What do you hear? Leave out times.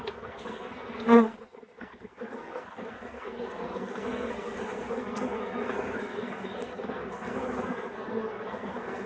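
Honey bee swarm buzzing steadily as a dense mass of bees crowds into a swarm trap's entrance hole.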